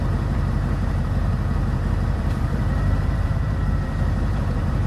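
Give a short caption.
Ford F-150 pickup engine running steadily.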